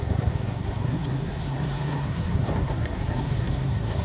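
Motorcycle engine running steadily at low speed.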